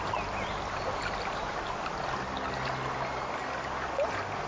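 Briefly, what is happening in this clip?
River water running over stones, a steady rushing and babbling.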